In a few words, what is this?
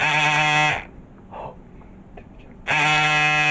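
horn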